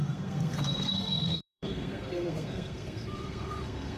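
Car engine running at low speed, heard from inside the cabin. It breaks off in a brief silence at an edit, followed by open forecourt ambience with faint voices.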